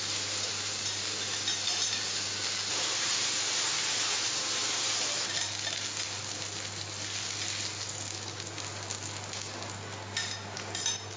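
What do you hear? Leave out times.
Diced meat sizzling on a hot teppanyaki griddle.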